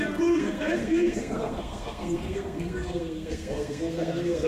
Drunk people at the local bar. How this could be painful for neighbours everyday...